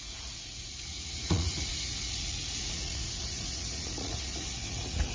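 Chopped onions sizzling steadily in hot olive oil in a frying pan, a sign the oil is hot enough. A light knock about a second in.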